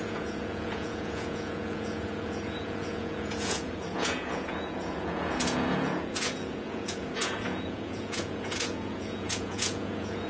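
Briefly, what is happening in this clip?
Stick welder's arc being struck and tacking metal on a bicycle cassette.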